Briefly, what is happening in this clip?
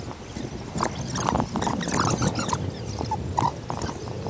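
Bicycle ridden slowly through a crowd, heard from a helmet-mounted GoPro: irregular clicks and knocks over steady road and wind noise.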